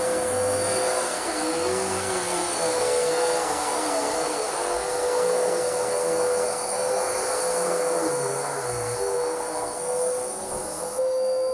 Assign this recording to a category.
Soundscapes > Indoors